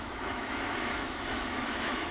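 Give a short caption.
Pakistan Railways HG/S class 2-8-0 broad-gauge steam locomotive working a freight train, its exhaust beating steadily and growing louder as it approaches.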